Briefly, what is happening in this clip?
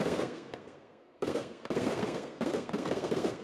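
Fireworks display.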